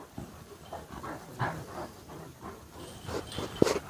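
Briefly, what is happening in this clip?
A large dog panting in quick, steady breaths.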